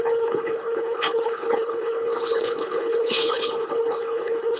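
Wooden spatula scraping and pushing a folded egg omelette around a nonstick frying pan, a few soft scrapes, over a steady hum from the electric cooktop beneath it.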